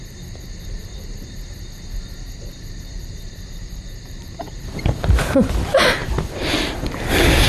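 Crickets chirring steadily in a quiet room. About five seconds in come rustling of clothes and bedding and a couple of short breathy vocal sounds, with a louder rustle near the end as a couple embraces.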